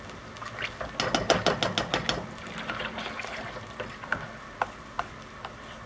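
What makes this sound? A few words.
sizzling butter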